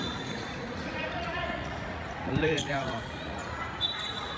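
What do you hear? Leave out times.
Basketball bouncing on a wooden gym court amid players' and spectators' voices echoing in a large hall. There are a few short high-pitched squeaks.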